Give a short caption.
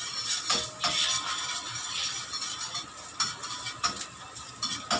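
A spatula scraping and tapping against a metal frying pan as food is stir-fried, with oil sizzling steadily underneath.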